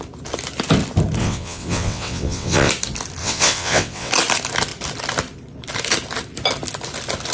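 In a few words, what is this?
wrapper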